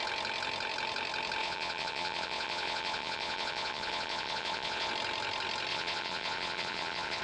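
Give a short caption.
Toyota VVT-i engine idling with a fast, steady top-end knocking and rattle, heard close to the valve cover. It is a top-end noise that the mechanic puts down to poor maintenance.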